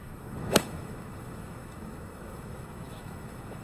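Golf club swung through and striking a golf ball off the tee: a single sharp crack about three-quarters of a second in, over steady outdoor background noise.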